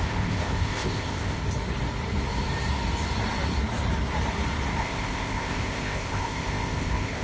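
Class 365 electric multiple unit running at speed, heard from inside the passenger cabin: a steady low rumble of wheels on rail with a faint steady whine.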